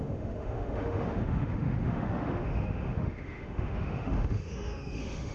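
Wind rushing over the microphone of a camera on a paraglider in flight: a steady low buffeting rumble. A faint high whistle comes and goes, sliding down in pitch near the end.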